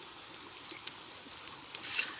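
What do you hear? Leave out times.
Small campfire of twigs and embers crackling, with sharp, irregular pops.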